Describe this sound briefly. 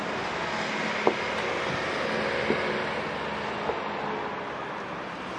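Steady outdoor background noise with a low hum, and a few faint knocks.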